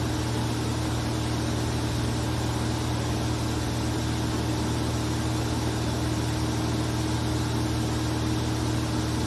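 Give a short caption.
Zlín Z-42 light aircraft's piston engine and propeller running at a steady, unchanging speed: a constant drone with a strong low hum.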